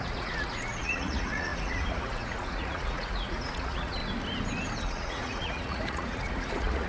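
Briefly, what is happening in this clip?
Running stream water with birds chirping and singing, over a steady low rumble.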